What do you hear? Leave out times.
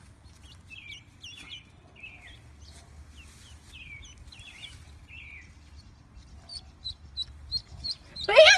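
Domestic hens and a small bird.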